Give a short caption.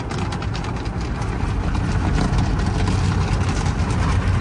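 Automatic car wash tunnel heard from inside a car's cabin: cloth brushes and water spray working over the body, with a steady low rumble.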